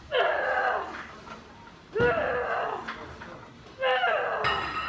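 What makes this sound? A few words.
grunting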